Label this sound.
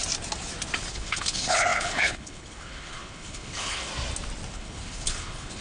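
dog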